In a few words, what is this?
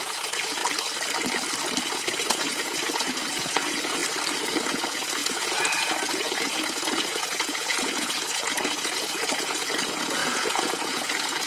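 fountain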